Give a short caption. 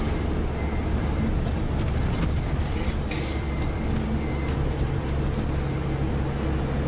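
Motorhome engine and road noise heard from inside the cab while driving slowly through a tunnel.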